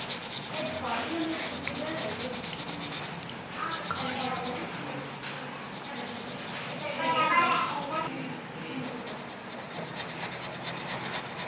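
Felt-tip marker scratching and rubbing across paper in repeated strokes while colouring in, with voices talking in the background at times.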